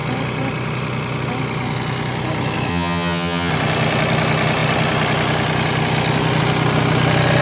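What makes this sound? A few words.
tractor engine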